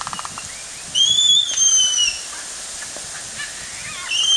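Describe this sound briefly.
Laysan albatross pair dancing.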